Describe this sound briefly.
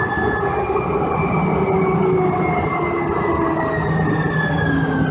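Siemens S200 light rail car running, heard from inside the passenger cabin: a steady rumble of wheels on track with a thin electric whine from the traction drive.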